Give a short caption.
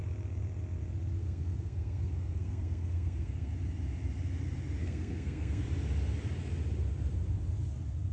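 A diesel-electric locomotive hauling an express train approaches.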